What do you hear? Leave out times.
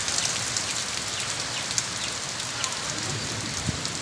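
Heavy, torrential rain falling steadily, a dense patter of drops with no let-up.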